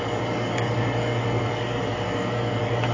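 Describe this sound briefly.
Steady low machine hum over an even hiss.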